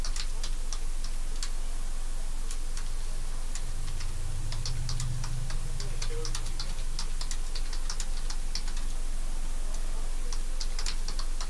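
Typing on a computer keyboard: irregular clusters of light key clicks over a steady low hum.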